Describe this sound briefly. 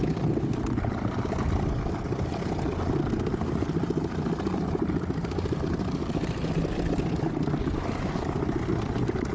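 A boat's motor running steadily as the gigging boat moves through shallow water.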